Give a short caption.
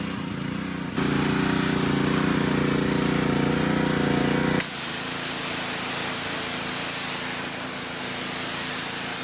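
Pressure washer spraying, a loud steady hiss over a low steady hum.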